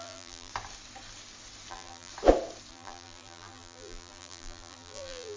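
Onions and ground spices frying in mustard oil in a nonstick pan with a low sizzle, while a slotted spatula scrapes and taps as it stirs them. There is one louder knock about two and a half seconds in.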